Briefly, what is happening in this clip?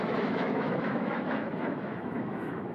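Jet roar of a low-flying RAF Panavia Tornado's twin RB199 turbofans as it passes, with a swirling, phasing sweep to the sound.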